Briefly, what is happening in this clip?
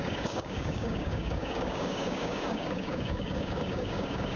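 Fishing boat's engine running steadily and close, with a fine regular ticking in its sound, as the boat moves through the water.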